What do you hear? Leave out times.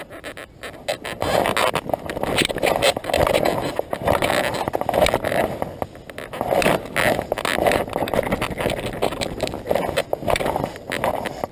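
Click-and-pawl fly reel ratcheting in rapid runs as its spool spins while a hooked fish is played.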